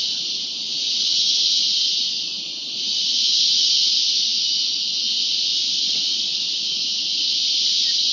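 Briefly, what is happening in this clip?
A chorus of insects droning.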